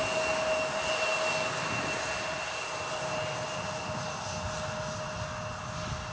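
Embraer E175's twin General Electric CF34 turbofans at taxi power as the jet rolls past: a steady whine made of two held tones over a broad hiss and low rumble.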